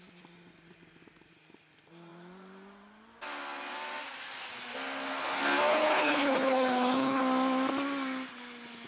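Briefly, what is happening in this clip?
Rally cars going by one after another on a gravel stage at full throttle: three loud passes, engines revving high, with pitch drops at gear changes and lifts. A car is heard approaching and dying away between passes.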